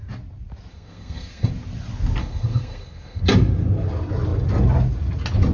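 Lift arriving at the ground floor and its doors being opened, with a sharp clunk about three seconds in, followed by low rumbling as the hinged landing door is pushed open by hand.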